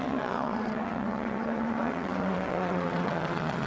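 Racing car engines running at speed on a track, a steady engine note that drops a little in pitch partway through.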